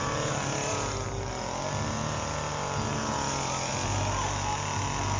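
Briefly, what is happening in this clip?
Chainsaw engine running steadily, its speed rising and falling.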